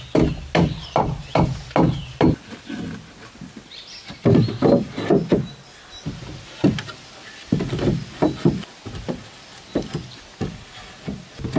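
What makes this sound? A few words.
wood knocking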